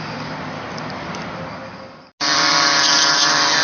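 A faint hiss fades out. Then, after a cut a little past halfway, comes the steady buzz of a quadcopter's electric motors and propellers hovering in loiter mode, a stack of even tones over a whooshing wash.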